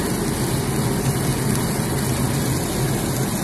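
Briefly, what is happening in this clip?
Sausage patties frying in a cast iron skillet: a steady sizzle, with a low hum underneath.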